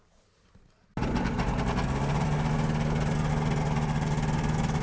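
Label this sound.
gyroplane engine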